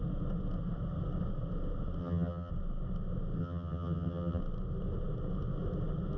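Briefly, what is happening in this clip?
Eliminator 31 XO Speedster performance powerboat running flat out with a steady engine drone and rushing wind and water.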